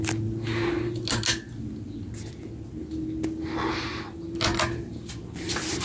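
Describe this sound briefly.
1987 Alaska 42-inch ceiling fan running with a faint steady motor hum. A few sharp clicks come from the pull-chain switches.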